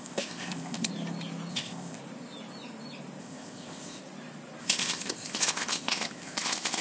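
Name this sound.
plastic bag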